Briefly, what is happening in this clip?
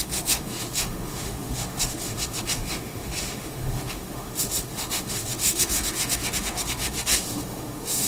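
Felt-tip pen rubbing back and forth on paper as a small area is coloured in, a faint scratchy rasp coming in runs of quick strokes with short pauses between.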